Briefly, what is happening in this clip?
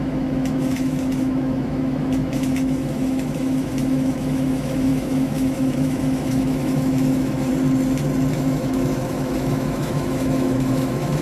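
Flux-cored arc welding.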